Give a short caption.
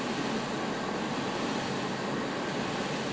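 Manual metal lathe running steadily, its chuck spinning a metal workpiece while a cutting tool turns it.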